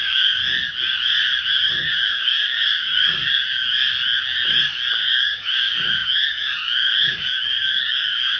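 A dense chorus of frogs calling at night: a steady, high, pulsing trill. Beneath it are faint, irregular crunches of a giant panda chewing bamboo stalks.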